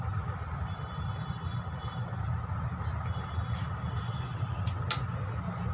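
Steady low background hum, with a single sharp clink about five seconds in as a stainless steel tea mug is set down on the table.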